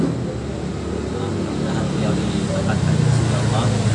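A man's voice in faint, broken fragments over a steady low rumble that swells louder in the last second.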